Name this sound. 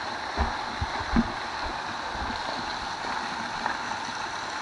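stream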